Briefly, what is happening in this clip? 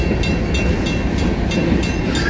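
Freight train of center-beam flatcars rolling past with a steady low rumble of wheels on rail. Over it, the grade crossing's first-generation WCH mechanical bell rings in quick, even strokes.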